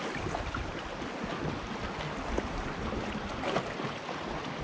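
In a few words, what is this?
sea waves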